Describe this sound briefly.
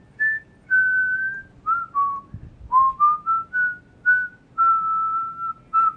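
A person whistling a simple tune, one clear note after another, stepping up and down with small slides between some notes, and short clicks between the notes.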